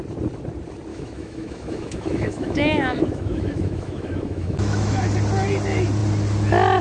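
Pontoon boat under way: wind and water rumble, with the boat's outboard motor humming steadily and clearly from about four and a half seconds in. A person's voice rises over it in two short wavering calls.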